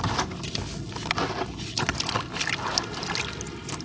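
Crumbled bits of a dry sand-cement chunk falling into a tub of water as a hand rubs them off and stirs the water: a dense, irregular run of small crackles and splashes.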